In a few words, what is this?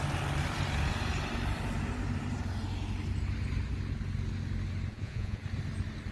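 tractor engine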